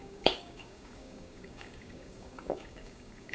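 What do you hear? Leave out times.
Lemonade being drunk from a glass mason jar.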